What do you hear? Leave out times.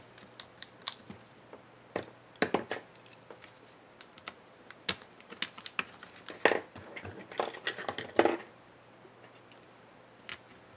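Irregular light clicks and taps of hands handling the plastic and metal parts of an opened HP Stream 13 laptop during disassembly, coming in clusters with short pauses between.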